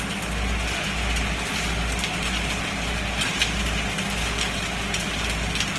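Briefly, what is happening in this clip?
Steady frying sizzle of grease-dipped corn tortillas on a hot comal and shredded chicken in a frying pan, with a few faint ticks from the tongs.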